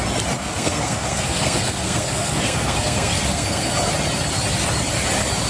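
A steady low rumble with a hiss over it, unbroken throughout.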